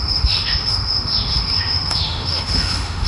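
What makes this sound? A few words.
insect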